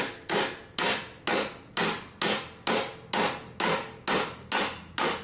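Repeated hammer blows at a steady pace of a little over two a second, each with a short ring after it, forcing a tool into a safe to break it open.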